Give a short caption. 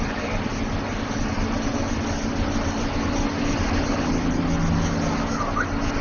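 Engine drone and road noise of a bus heard from inside its cab while cruising at highway speed: a steady low hum under a continuous rush of tyre and wind noise.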